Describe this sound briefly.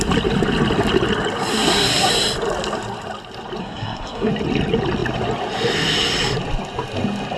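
Scuba regulator breathing heard underwater.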